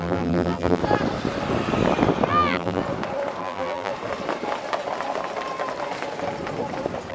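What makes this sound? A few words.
harness racehorses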